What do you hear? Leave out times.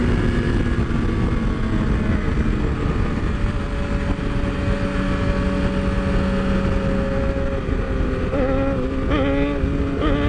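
Sport bike engine heard from the rider's seat at highway speed, over heavy wind rush on the microphone.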